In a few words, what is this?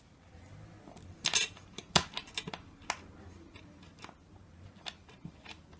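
chair assembly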